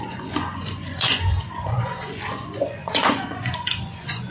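Metal spoon clinking and scraping on a ceramic plate while eating, with a sharp clink about a second in, another about three seconds in, and lighter ticks between.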